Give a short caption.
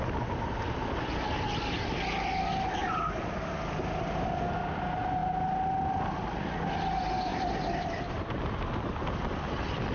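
Rental racing kart's engine running under throttle at speed, heard from the driver's seat, its note shifting up and down through the lap. Other karts run close by.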